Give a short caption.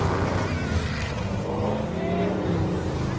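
Several stock car engines racing around an oval, their pitch rising and falling over and over as the cars rev through the turns and pass by, with some tire noise.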